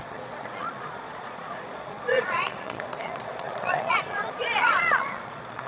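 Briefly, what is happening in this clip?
Shouting voices from players and onlookers at a youth soccer game, heard from a distance as short high-pitched calls.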